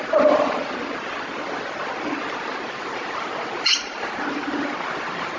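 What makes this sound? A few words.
parrot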